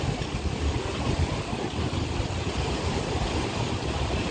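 River in flood, fast churning water rushing steadily past bridge posts, with wind rumbling on the microphone.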